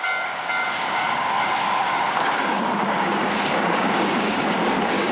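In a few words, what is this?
train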